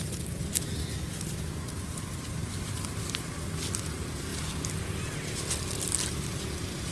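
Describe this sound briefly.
Footsteps crunching through dry fallen leaves: an irregular scatter of sharp crackles over a steady low rumble.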